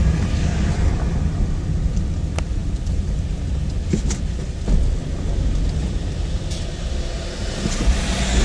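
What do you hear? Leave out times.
Road noise heard from inside a moving car: a steady low rumble of engine and tyres.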